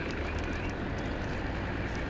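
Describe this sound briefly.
Engine idling steadily with a low rumble.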